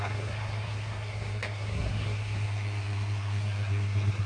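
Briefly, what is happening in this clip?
Irrigation pump engine running steadily at pumping speed.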